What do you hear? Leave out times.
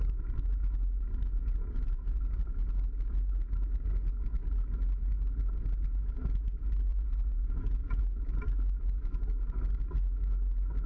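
Steady low rumble of wind buffeting a moving action camera's microphone while a mountain bike's tyres roll over a dirt forest track.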